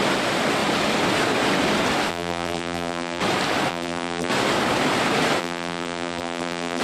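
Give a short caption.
Sea water rushing and splashing along a sailing yacht's hull under way, with wind: a steady wash of noise that swells and eases a little.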